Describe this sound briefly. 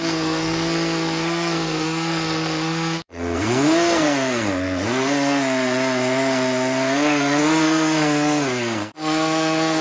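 Poulan Pro 18-inch two-stroke chainsaw cutting into a log at high revs, its pitch dipping and recovering as the chain bites into the wood.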